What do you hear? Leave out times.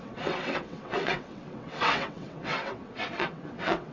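A brush swept in short strokes across a hot flat griddle, spreading a thin layer of batter for samosa pastry sheets: about a dozen irregular strokes.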